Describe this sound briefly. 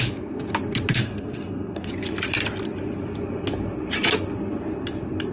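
Scattered sharp clicks and taps of small plastic parts being handled, as the DJI Mini 4 Pro's cover is pressed and snapped back onto the drone body.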